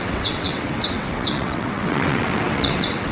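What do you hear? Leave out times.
Wind rushing through the tops of ponderosa pines, swelling and easing in slow gusts.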